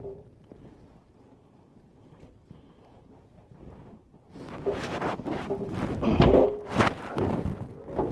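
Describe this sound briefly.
Scattered knocks, thunks and rustling of hands working on plastic sink drain pipes and fittings in a cabinet.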